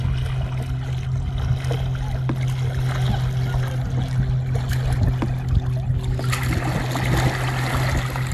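Kayak paddle strokes in lake water: small drips and laps, then a louder splashing rush from about two-thirds of the way in as a double-bladed paddle dips near the microphone. A steady low hum runs underneath.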